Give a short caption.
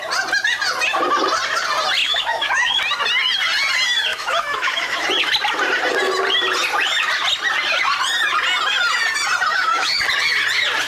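Crowd of children shrieking and shouting excitedly, many high voices overlapping without a break.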